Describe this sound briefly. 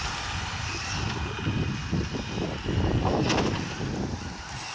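Brushless electric motor of a 1/8 RC car whining, its pitch rising and falling as the car accelerates and slows, over a low rumble of tyres on asphalt.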